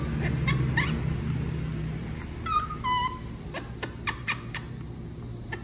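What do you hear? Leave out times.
Baby macaque giving short, high whistled coo calls and squeaks.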